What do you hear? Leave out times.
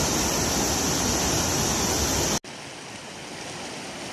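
Mountain stream rushing steadily over boulders and bedrock.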